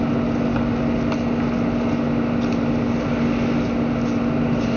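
Steady low machine hum in a butcher's workroom, with a few faint clicks and scrapes as a boning knife cuts meat away from beef rib bones.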